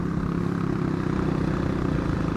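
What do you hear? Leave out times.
Suzuki Raider 150 FI motorcycle's single-cylinder engine running steadily under way, a constant drone that holds an even pitch with only small changes in throttle.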